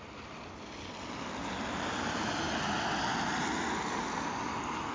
Sound effects > Vehicles
The sound of a car/cars passing. Recorded in Tampere on iPhone 14 with the Voice Memos app. The purpose of recording was to gather data from vehicles passing by for a binary sound classifier.